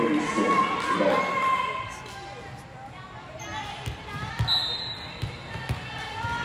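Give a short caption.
Indoor volleyball play in a gymnasium: the ball smacked on serves and passes, mixed with players calling out and spectators shouting.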